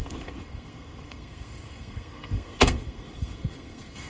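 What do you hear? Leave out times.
A low rumble with a few soft knocks.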